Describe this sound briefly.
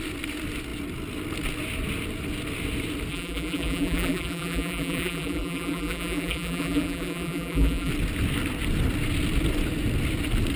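Wind rushing over a mountain bike's camera microphone, with the tyres rolling on sandy dirt singletrack and the bike rattling.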